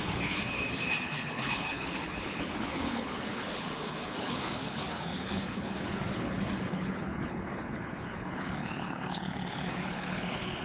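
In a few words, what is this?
jet airliner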